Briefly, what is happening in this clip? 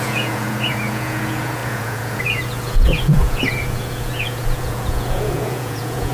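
Knocks, clicks and scraping of hard plastic as the parts of a large blue water-filter housing are handled and fitted together.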